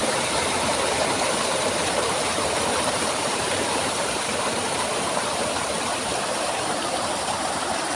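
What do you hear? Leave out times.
Water rushing and splashing as it falls over rocks into a pool: a steady, even roar of a small waterfall and cascading stream.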